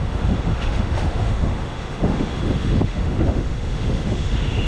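Low rumble of vehicles on a busy market street, with scattered knocks and clatter.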